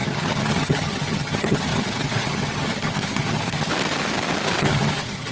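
Computer mouse clicks, a handful of sharp single clicks and one quick double click, over a faint steady hiss.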